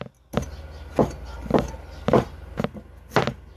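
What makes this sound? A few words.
frying pan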